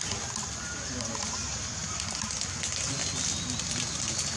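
Outdoor background with a steady low rumble and a scattering of sharp clicks, the two loudest under half a second in and about two seconds in.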